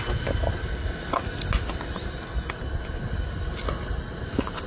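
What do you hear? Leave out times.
A plastic lid and collapsible silicone food container being handled.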